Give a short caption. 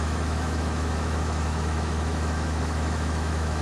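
Diesel engine of a Mack C125 fire pumper running steadily at pumping speed while drafting water and supplying the deck gun.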